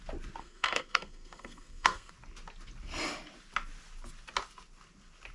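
A small wrench working the bar nuts on a Husqvarna Rancher 455 chainsaw: scattered metal clicks and light scraping as the nuts are tightened, with a brief rustle of handling in the middle.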